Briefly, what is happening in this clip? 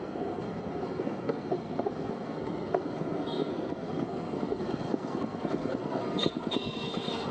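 Steady roar of town road traffic heard from a moving bicycle.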